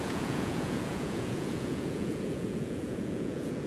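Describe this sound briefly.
Ocean surf breaking and washing up a sandy beach, with wind on the microphone.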